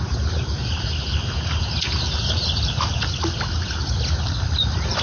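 Outdoor ambience: wind rumbling on the microphone, with small birds chirping faintly and one sharp click about two seconds in.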